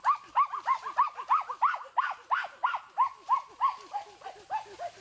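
A rapid series of short animal calls, about five a second, each rising and falling in pitch.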